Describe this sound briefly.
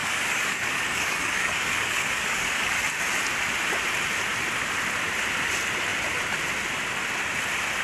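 Muddy floodwater rushing steadily across a road, overflowing from a culvert that can no longer hold the water.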